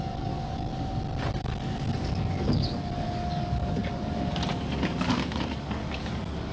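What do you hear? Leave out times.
Singapore MRT train at rest in the platform.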